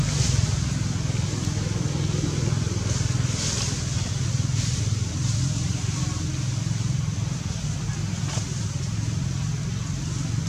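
Steady low rumble of a motor vehicle engine running, with a few brief faint hisses now and then.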